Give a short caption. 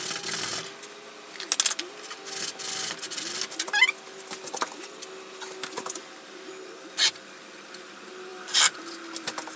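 A small cedar handle scale rubbed back and forth on a sheet of sandpaper to flatten it.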